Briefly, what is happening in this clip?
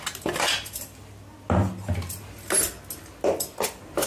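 Irregular clinks, knocks and scrapes of steel on steel: a stainless-steel mixer-grinder jar is tapped and scraped against a steel plate as ground tomato paste is emptied out.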